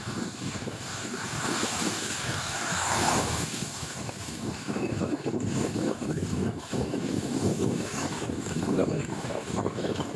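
Wind buffeting the microphone over engine and road noise from a vehicle moving along a paved road. An oncoming car passes about two to three seconds in.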